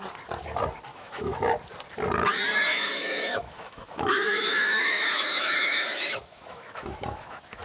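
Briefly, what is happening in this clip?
Wild hog squealing loudly and over and over, long wavering screams with short breaks between, as catch dogs hold it.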